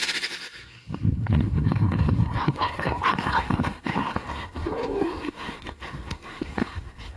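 A short burst of hiss, then children's high voices calling out over a quick, irregular run of clicks and taps.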